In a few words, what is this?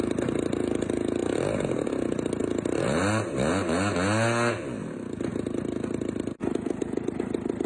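model airplane engine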